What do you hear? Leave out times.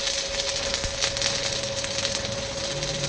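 Welding arc crackling steadily over a steady hum.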